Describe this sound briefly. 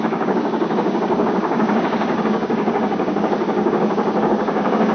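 LNER Gresley K4 three-cylinder 2-6-0 steam locomotive working a train, its exhaust beating steadily.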